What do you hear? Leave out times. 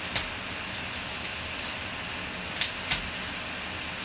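Bubble wrap being unwrapped by hand from a graded card's plastic holder: a handful of short, sharp plastic crackles at irregular intervals over a faint steady hiss.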